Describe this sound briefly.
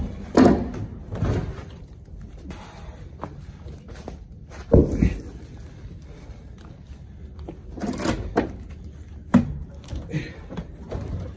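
Firewood blocks being worked off a pickup truck bed with a Fiskars hookaroon: the steel hook striking into the wood, and heavy blocks knocking on the bed and dropping to the ground. There are about half a dozen separate thuds and knocks with pauses between them.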